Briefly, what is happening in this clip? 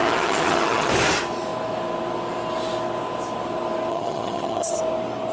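Passenger doors of an MTR CAF metro train sliding shut.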